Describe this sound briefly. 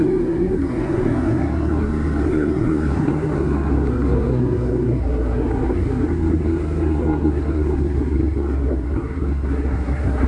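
Ducati Hypermotard SP's L-twin engine running under way at speed.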